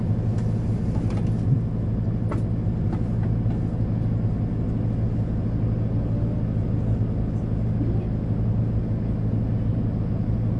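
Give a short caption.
Mercedes-Benz Citaro C2 hybrid city bus standing at a stop, its diesel engine idling with a steady low drone, heard from inside the passenger compartment. A few faint clicks sound now and then.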